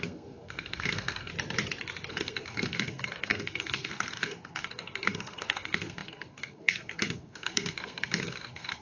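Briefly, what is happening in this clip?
Typing on a custom mechanical keyboard: Monstagear XOv2 aluminium case, brass plate, lubed and filmed Holy Boba tactile switches on 67 g springs, and PBT keycaps.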